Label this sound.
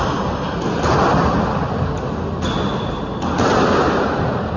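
squash ball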